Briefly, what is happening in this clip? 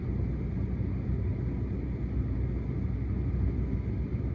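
Hotpoint SUTCD97B6PM condenser tumble dryer running a shirts cycle: a steady low rumble from its motor, fan and turning drum as the load tumbles.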